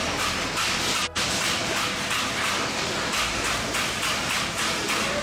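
Metal fabrication workshop noise: a steady hiss with irregular sharp knocks, about two or three a second, typical of sheet metal being hammered and worked.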